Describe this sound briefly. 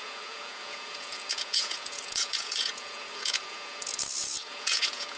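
A metal herb grinder being handled and twisted: scattered short squeaks and scrapes.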